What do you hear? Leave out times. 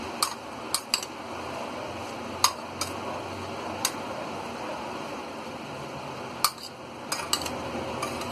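A metal spoon stirring chopped tomato, onion and capsicum in a plate, with a soft steady stirring sound and about ten sharp clinks of the spoon against the plate at irregular moments.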